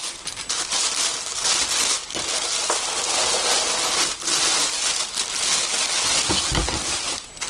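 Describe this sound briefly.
Thin black wrapping being unfolded and crumpled by hand: continuous crinkling and rustling, full of small sharp crackles.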